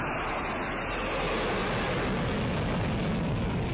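Jet airplane flying past, a rushing roar that swells in over the first second, then loses its hiss and settles into a deeper rumble.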